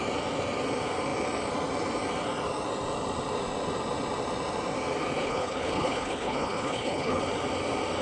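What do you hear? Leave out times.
About nine sharp clicks at an even pace from a handheld gas torch's igniter.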